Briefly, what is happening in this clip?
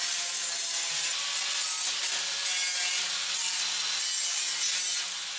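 Angle grinder cutting a thin sheet-steel shelf panel: a continuous, loud hiss of the disc on the metal over the motor's steady whine, with a few brief dips.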